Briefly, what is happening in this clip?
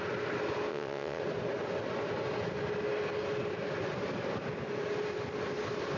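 Passenger jet engines running steadily, a continuous noise with a constant mid-pitched whine held throughout.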